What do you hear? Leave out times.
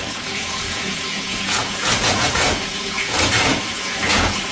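Water running from a hose into a metal barrel, a steady pouring rush.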